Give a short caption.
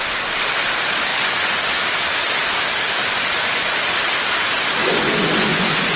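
Rain-and-thunder soundtrack: a steady hiss of heavy rain.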